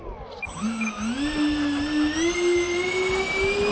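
Four 55 mm electric ducted fans of an RC Airbus A380 model spooling up for takeoff. A whine starts about a second in and climbs steadily in pitch as the plane rolls off down the road.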